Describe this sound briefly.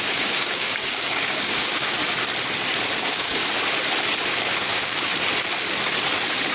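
Small waterfall trickling and splashing over rocks: a steady, even rush of running water.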